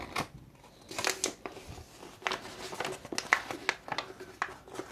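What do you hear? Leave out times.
A sheet of white paper being handled and folded by hand: faint rustling and crinkling with short crisp creasing sounds, coming and going in small scattered bursts.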